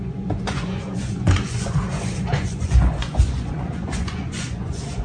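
Claws of a young Presa Canario and a Doberman puppy clicking and scrabbling irregularly on a hard floor as they play, with a few dull thumps about three seconds in.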